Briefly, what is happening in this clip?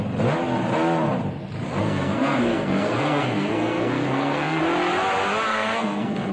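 Ford Escort rally car engine revving through a hairpin.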